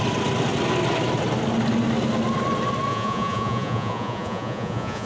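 A motor vehicle engine running off to one side, slowly fading.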